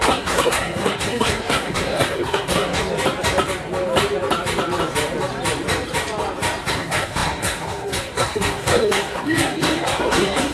Stereo Recording of the "place seffarine" wich has been the production side of coppersmiths for hundreds of years and they are still there today.
Fès-Meknès ⴼⴰⵙ-ⵎⴽⵏⴰⵙ فاس-مكناس, Maroc, 18 February 2017